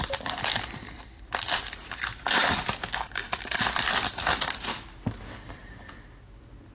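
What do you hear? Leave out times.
Trading card pack wrapper torn open and crinkled.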